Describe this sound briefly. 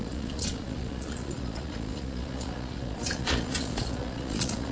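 Fingers mixing rice and fish curry on a plastic plate, and chewing, with a few sharp clicks.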